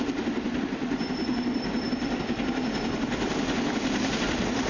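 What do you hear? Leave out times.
LMS Princess Coronation Class steam locomotive 46233 'Duchess of Sutherland' working a passenger train, running steadily and growing louder as it approaches.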